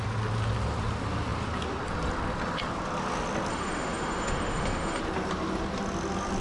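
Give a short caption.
Road traffic.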